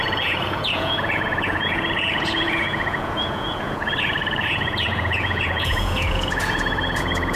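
Birds singing by a reedy pond: repeated short high chirps and rapid trills each lasting about a second. A low steady rumble joins about five and a half seconds in.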